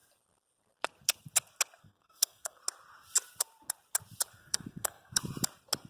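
A quick, irregular run of sharp clicks or snaps, starting about a second in and going on at roughly three to five a second.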